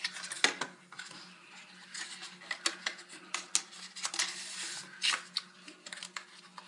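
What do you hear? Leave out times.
Smartphone box packaging handled up close: paper leaflets and cardboard rustling and sliding, with scattered sharp clicks and taps.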